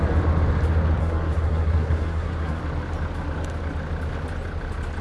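A steady low rumble over the rush of fast-flowing river water, slowly easing.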